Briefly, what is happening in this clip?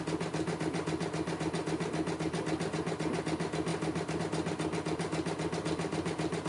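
CNY E900 portable computerized embroidery machine stitching a design: a steady, rapid, even run of needle strokes over its motor's hum.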